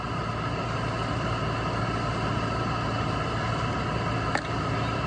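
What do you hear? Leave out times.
Steady motor hum with a low drone and several steady higher tones, unchanging throughout.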